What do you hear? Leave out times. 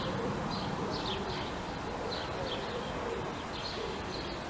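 Steady low rumble of city traffic, with small birds chirping in short repeated calls over it and low cooing calls beneath the chirps.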